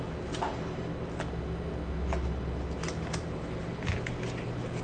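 Scattered light plastic clicks and knocks from a camera battery grip being handled: its battery door is opened and the Nikon battery is taken out. Beneath them runs a steady low hum.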